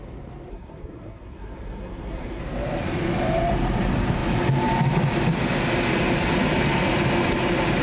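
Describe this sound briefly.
Air rushing over a glider's cockpit and airframe during a hammerhead stall manoeuvre.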